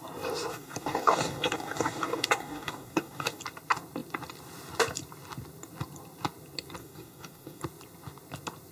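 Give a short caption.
Close-miked mouth sounds of a person chewing and biting raw yellow stingray liver, with many irregular short clicks and chewing noises.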